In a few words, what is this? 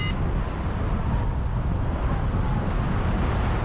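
variometer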